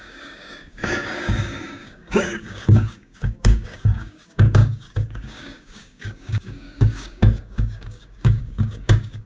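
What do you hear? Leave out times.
Bread dough being kneaded by hand on a wooden worktop: irregular dull thumps as the dough is pushed down and folded over, with softer rubbing between.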